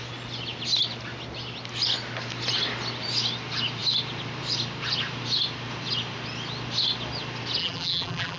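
Wild birds chirping: a steady string of short, high calls and trills, several a second, over a steady low hum.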